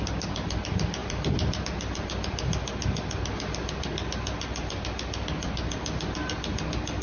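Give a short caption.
Pulsed YAG laser welder firing on stainless steel.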